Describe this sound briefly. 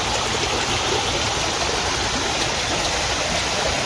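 Shallow creek water running and splashing over rocks and broken concrete slabs, a steady even rush.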